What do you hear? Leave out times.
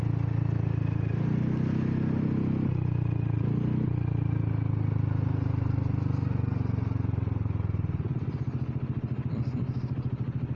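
Honda Forza 300 scooter's single-cylinder engine running quietly under light throttle, with a couple of small rises in revs.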